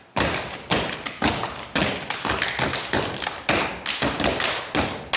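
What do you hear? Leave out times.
A step team stepping.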